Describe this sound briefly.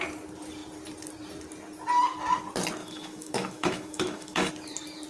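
Steel spoon scraping and knocking against a nonstick kadai while stirring cashews frying in ghee.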